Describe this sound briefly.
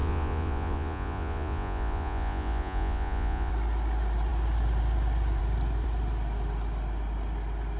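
Heavy diesel engine of earthmoving road-building machinery running steadily, swelling and easing slightly in loudness.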